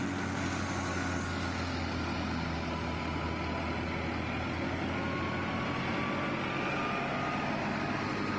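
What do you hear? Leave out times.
Tractor-driven wheat thresher running steadily: a constant engine drone under a high, slightly wavering whine from the threshing machine.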